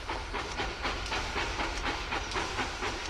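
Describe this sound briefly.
Class 423 steam tank locomotive 423.0145 working a freight train.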